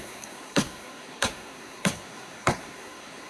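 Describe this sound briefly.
Hatchet chopping into a long branch lying on the ground.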